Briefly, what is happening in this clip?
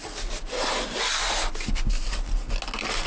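Cardboard packaging being handled: the box sliding, rubbing and scraping against hands and surfaces, with a few sharp taps and knocks as it is turned over and its lid is opened.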